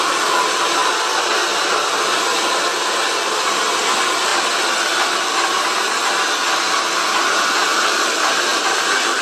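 A 2,300-watt handheld hair dryer running steadily, blowing air with an even hiss.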